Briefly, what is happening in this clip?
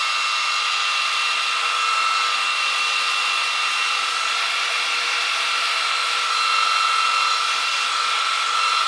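Monarch engine lathe running a finishing cut along a steel shaft: a steady machine drone with cutting noise.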